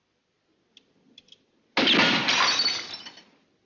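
A glass bottle shot with a revolver shatters in a sudden crash about halfway through, the breaking glass ringing on for about a second and a half before fading. A few faint clicks come just before it.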